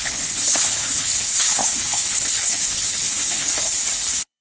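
Steady outdoor hiss by a fishing pond, with water noise and two brief clicks in the first two seconds.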